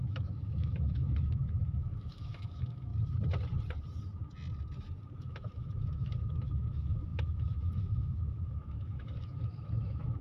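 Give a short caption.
Road and engine noise heard inside a moving car's cabin: a steady low rumble with a faint steady whine above it, and now and then a light click or knock.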